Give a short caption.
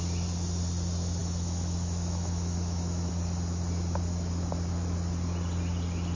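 Steady outdoor ambience at a pond: a constant low hum under a high hiss, with two brief runs of faint repeated chirps and a few soft clicks.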